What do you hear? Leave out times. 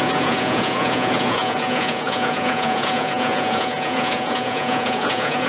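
Fully mechanical butter portion filling, forming and wrapping machine running at production speed: a loud, continuous, dense clatter of its mechanism folding and wrapping the packets.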